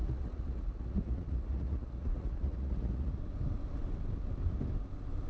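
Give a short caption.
Triumph Scrambler 1200 XE motorcycle riding at a steady cruise: an even engine note under heavy wind rumble on the helmet-mounted microphone.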